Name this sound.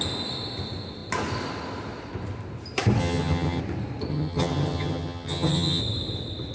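badminton racket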